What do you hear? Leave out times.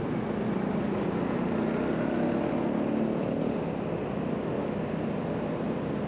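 Motor scooter being ridden through city traffic: its engine note rises and falls as it speeds up and eases off, over steady road and wind noise.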